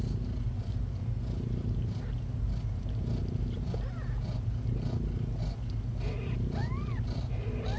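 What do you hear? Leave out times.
Newborn kittens mewing.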